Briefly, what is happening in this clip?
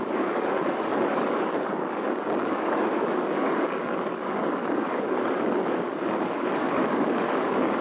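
Jet noise from the two CFM56-7 turbofans of a Boeing C-40C Clipper (military 737-700) climbing away overhead at high power.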